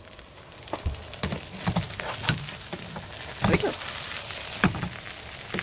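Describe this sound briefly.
Oyster pancake batter frying in oil in a nonstick frying pan: a steady sizzle, with scattered sharp clicks over it.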